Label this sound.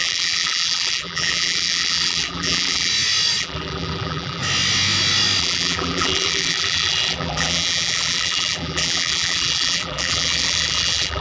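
grinding wheel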